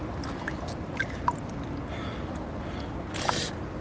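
Shallow seawater sloshing and dripping as gloved hands tug at a fish wedged in a rock crevice, with a few small drips and a short splash about three and a half seconds in.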